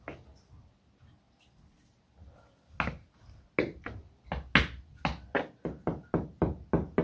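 Hard-soled shoes striking a wooden board in a steady rhythmic beat, about three to four strikes a second. A few faint taps come first, and the beat starts about three seconds in.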